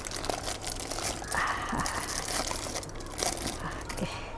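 Plastic food packaging being handled, crinkling and rustling with many small ticks, busiest about a second and a half to two and a half seconds in.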